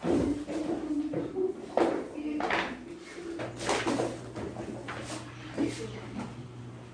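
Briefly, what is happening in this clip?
Books and magazines being set down and shuffled on a wooden floor: an uneven string of knocks and scrapes.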